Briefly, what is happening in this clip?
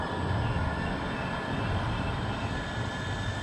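Rheken inverter booster water pump running: a low rumble with a high whine that holds steady.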